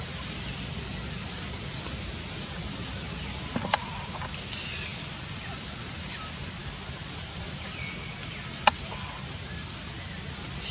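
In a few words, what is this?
ambience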